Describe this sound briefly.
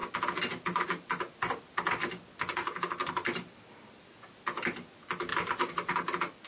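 Fast typing on a TRS-80 Model 4's reassembled keyboard.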